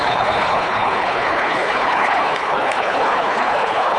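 Large stadium crowd cheering and applauding after a home goal, a steady wash of noise.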